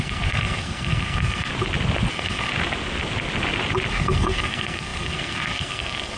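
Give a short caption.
Mountain bike rolling downhill on a loose gravel road: tyres crunching over stones.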